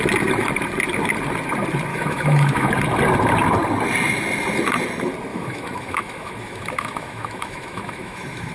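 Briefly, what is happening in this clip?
Underwater sound picked up by a dive camera in its housing.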